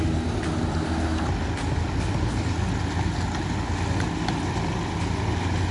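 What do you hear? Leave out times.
An engine running steadily with a low, even droning hum.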